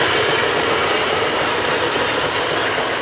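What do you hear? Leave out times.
A motorized rail speeder running along the track and past.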